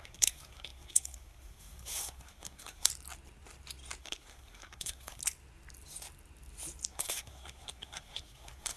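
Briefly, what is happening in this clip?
A person crunching and chewing fried vegetable skewers: many short, sharp crisp bites scattered irregularly throughout.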